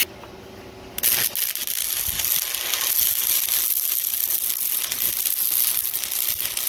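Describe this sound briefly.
Angle grinder running steadily against a steel square tube, a dense grinding hiss over a steady motor whine.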